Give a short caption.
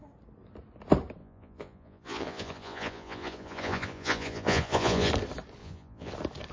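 Plastic takeout packaging crinkling and rustling in irregular bursts as it is handled and unwrapped, with sharp clicks and knocks from a clear plastic takeout container and its lid.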